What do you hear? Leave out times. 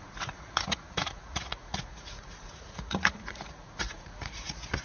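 A deck of tarot cards being shuffled by hand.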